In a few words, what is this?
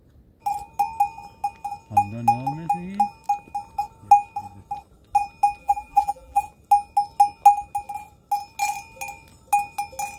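goat bell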